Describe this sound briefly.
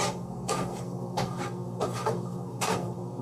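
A spoon knocking against a cooking pot as a simmering beef picadillo is stirred.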